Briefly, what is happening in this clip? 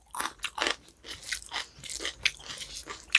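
Close-miked chewing and mouth sounds of someone eating mutton curry, egg and rice by hand: a steady run of quick wet smacks and clicks, with a few louder bites.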